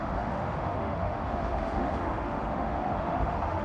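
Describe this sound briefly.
Steady hum of expressway traffic, tyres and engines swelling and easing as vehicles pass.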